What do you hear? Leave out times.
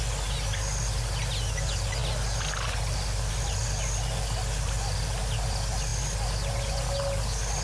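Bird calls.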